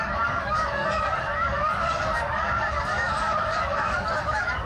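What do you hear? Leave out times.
A large flock of geese flying overhead, many honking at once in a dense, continuous, overlapping chorus.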